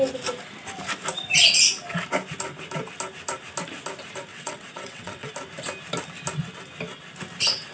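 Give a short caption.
Abrasive cloth rubbing a refrigerator's copper pipe, a run of short scratchy strokes.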